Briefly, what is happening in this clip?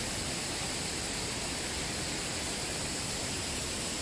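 Mountain stream rushing through a limestone gorge.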